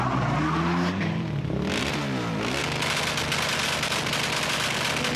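Car engine revved through its exhaust: one rev rising and falling right at the start, then a steady idle with two quick throttle blips, about two seconds in and near the end.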